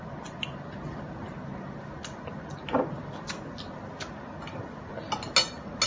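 Eating utensils clicking and clinking against a plate at an irregular pace, with a few sharper clinks about two and a half seconds in and around five and a half seconds in, over a steady low room hum.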